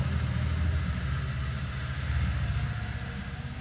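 Steady low hum with an even hiss of background noise, fading slightly.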